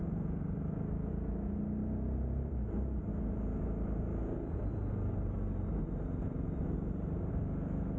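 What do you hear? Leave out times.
TVS Apache RR 310 motorcycle's single-cylinder engine running steadily on the move, with a continuous low rumble of road noise from the ride.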